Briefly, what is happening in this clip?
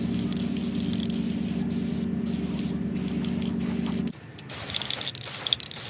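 Spray paint hissing in repeated bursts with short breaks, as gloss black is sprayed onto sheet-metal parts.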